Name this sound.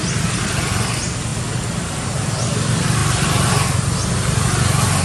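vehicle engine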